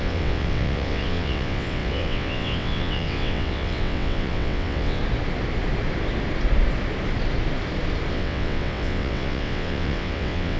Soundscapes > Urban
Subject : Recording the Jardin Du Palais in Albi. Here facing the river to the north. Date YMD : 2025 July 25 09h29 Location : Albi 81000 Tarn Occitanie France. Soundman OKM-1 in ear binaural microphones. Weather : Light grey sky (with small pockets of light). A few breezes About 16°c Processing : Trimmed and normalised in Audacity.